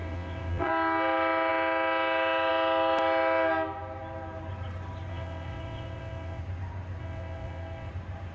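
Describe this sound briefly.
Diesel freight locomotive's air horn sounding a chord.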